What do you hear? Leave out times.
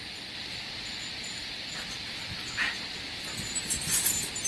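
Two miniature pinschers play-wrestling on a quilted bed.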